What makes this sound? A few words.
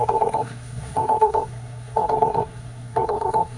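alarm panel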